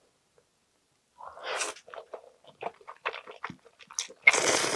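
A mouthful of jjolmyeon noodles with vegetables being slurped and chewed: a wet slurp about one and a half seconds in, smaller mouth clicks and smacks, then a longer, louder slurp near the end.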